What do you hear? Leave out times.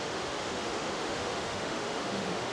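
Small North Sea waves breaking and washing up a sandy beach: a steady rushing surf noise.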